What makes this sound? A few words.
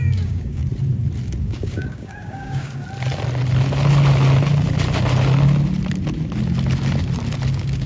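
cat food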